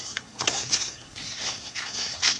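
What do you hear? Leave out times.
Hand hoe scraping and chopping into dry soil and fallen leaves around a plant's base, working fertilizer into the ground.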